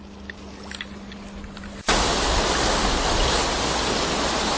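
Water of a shallow stony river running, quietly at first with a few light clicks. After a sudden cut about one and a half seconds in, a loud steady rush of wind on the microphone comes in over the flowing stream.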